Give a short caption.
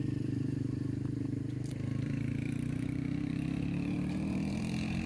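A passing engine hums, its pitch rising slightly.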